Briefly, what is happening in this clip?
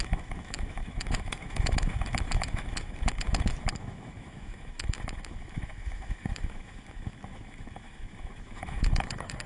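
Mountain bike descending a dirt downhill trail, heard from the rider's camera: tyres rumbling over the dirt and wind on the microphone, with the bike rattling and clunking over bumps.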